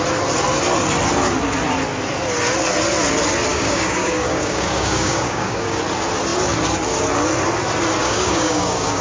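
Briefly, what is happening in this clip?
Winged sprint cars racing on a dirt oval: several engines running hard at once, their pitch wavering up and down as the pack laps the track.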